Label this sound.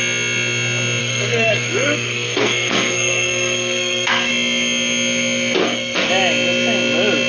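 car lift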